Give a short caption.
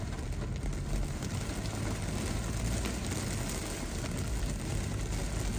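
Heavy rain drumming on a car's roof and windshield, heard from inside the moving car, over a steady low rumble of wind and road noise.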